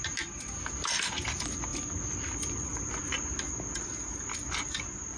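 Small clicks and rustles of hands working braided fishing line through the eye of a large plastic jerkbait lure while tying a uni knot, with one brief louder rustle about half a second in. A steady faint high-pitched tone runs underneath.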